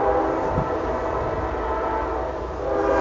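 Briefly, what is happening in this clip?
Diesel freight locomotive's multi-chime air horn sounding several long blasts for the grade crossing as the train approaches, the last blast the longest.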